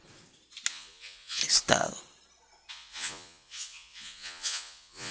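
Typing on a computer keyboard: a run of irregular keystrokes and clicks as a word is entered. The loudest knock comes about one and a half seconds in.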